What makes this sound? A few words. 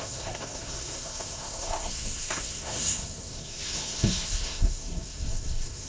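pouring water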